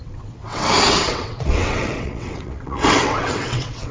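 Two heavy breaths, about two seconds apart, then a sharp click near the end as the plastic soda bottle's screw cap is twisted.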